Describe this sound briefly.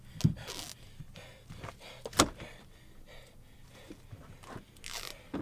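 Plastic trash bag crinkling and rustling as it is handled.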